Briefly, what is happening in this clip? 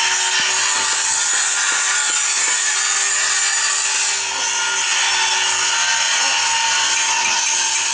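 A power tool working metal in a metalworking shop.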